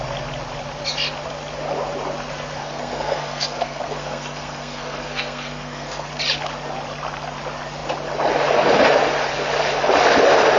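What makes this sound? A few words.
elephant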